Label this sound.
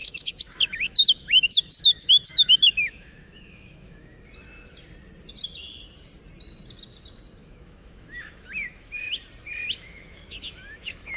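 birds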